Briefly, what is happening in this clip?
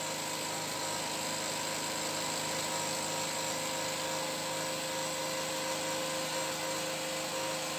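Zunder Professional three-phase petrol generator: a few clicks and knocks.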